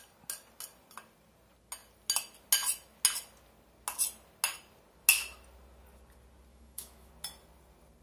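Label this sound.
spoon and bowl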